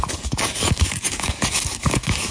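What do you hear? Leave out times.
Paper envelope being torn open by hand: ripping and crinkling paper in two long stretches.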